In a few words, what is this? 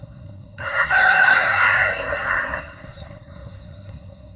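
rooster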